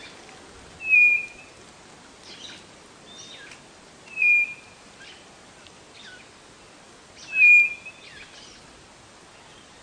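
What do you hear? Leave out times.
White-bellied nothura (codorna-do-nordeste) calling.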